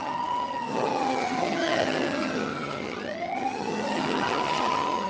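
A wailing siren sweeping slowly up and down, two long rise-and-fall sweeps, over a steady background noise.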